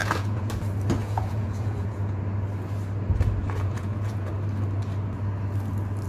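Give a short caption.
Fried moong dal pakoras tipped from a steel colander into a dried-leaf bowl, with light rustling and scattered clicks as the bowl is handled. A steady low hum sits underneath.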